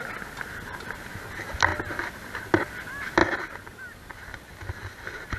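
Skis being handled and carried close to the camera, knocking and clattering: three sharp knocks, the loudest about one and a half, two and a half and three seconds in, among lighter ticks.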